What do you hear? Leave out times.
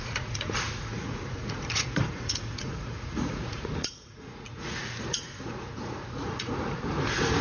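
Metal hand tools and parts clicking and clinking against the engine's cylinder head and camshafts, as the camshafts are turned and locked for timing.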